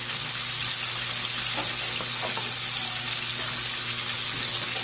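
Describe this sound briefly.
Salmon head pieces frying in hot oil in a pan: a steady sizzle with scattered pops and crackles.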